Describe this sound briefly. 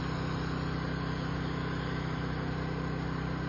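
Pressure washer engine running steadily under load, with the hiss of the wand's spray on wet concrete.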